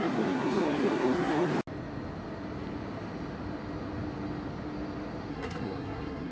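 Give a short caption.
Electric train at a station.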